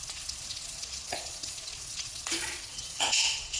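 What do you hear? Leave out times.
Sliced onions frying in oil in a pan, sizzling steadily.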